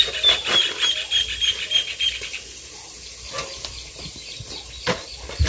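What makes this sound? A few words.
bird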